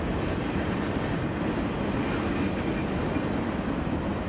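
Norfolk Southern freight train's boxcars and covered hoppers rolling past at speed, a steady loud rumble and rattle of wheels on rail.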